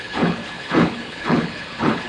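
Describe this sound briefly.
Lambton Colliery 0-6-2 tank engine No. 29 pulling away with its train: slow, loud exhaust beats over steam hiss, quickening steadily to a rapid chuff.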